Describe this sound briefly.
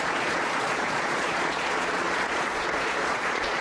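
Theatre audience applauding loudly and steadily.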